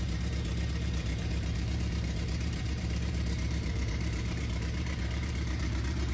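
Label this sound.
car engine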